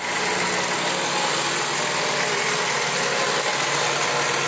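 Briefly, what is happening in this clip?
Cord-making machine on a sewing-machine table running steadily, its electric motor and rotating shaft giving a continuous mechanical hum and rattle.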